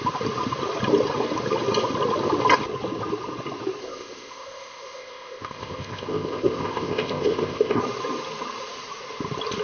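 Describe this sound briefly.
Aquarium water bubbling and churning, rising and falling in waves.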